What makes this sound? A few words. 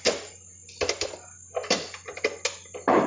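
hand tools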